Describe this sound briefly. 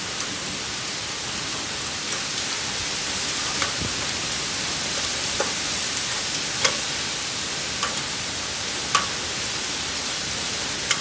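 Heavy rain pouring down in a steady hiss.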